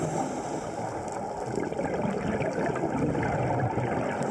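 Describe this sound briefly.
Underwater scuba sound: exhaust bubbles gurgling and rushing steadily.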